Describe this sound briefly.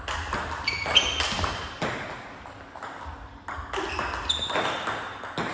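Table tennis ball struck by bats and bouncing on the table in quick succession.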